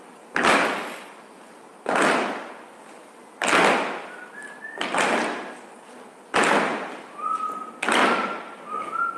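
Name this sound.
percussive hits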